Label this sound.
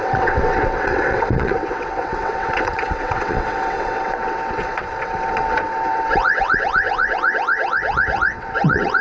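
underwater siren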